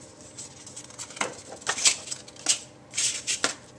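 Stiff patterned cardstock being flipped over and folded along its score lines, then pressed down by hand: a string of short crackling paper rustles and scrapes, bunched in the second half.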